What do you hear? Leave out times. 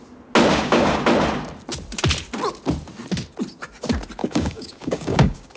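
A violent scuffle.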